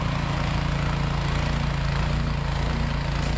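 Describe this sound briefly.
Walk-behind snowblower engine running steadily at a constant speed while it is pushed through deep snow to cut a path.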